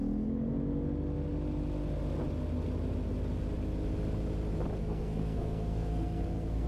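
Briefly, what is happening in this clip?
Bass boat's outboard motor throttling up.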